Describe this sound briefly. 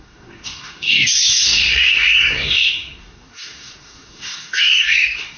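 Hand-tamed young parrots calling.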